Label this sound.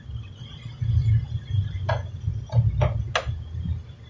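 multimeter switch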